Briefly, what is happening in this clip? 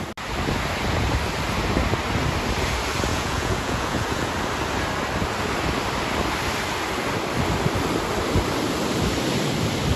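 Sea surf breaking and washing on a beach, a steady rushing noise, with wind buffeting the microphone in gusts.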